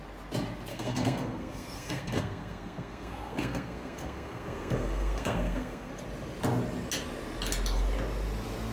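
Scattered clicks, knocks and rattles of metal and plastic parts being handled: a washing machine's suspension rod being worked into the cabinet's corner bracket with pliers, with a few low rumbles of handling between.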